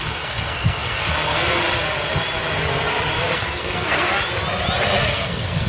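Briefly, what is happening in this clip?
Quadcopter's electric motors and propellers whining as it hovers and manoeuvres, the pitch drifting up and down as the motors correct its position, over a low rumble of wind on the microphone.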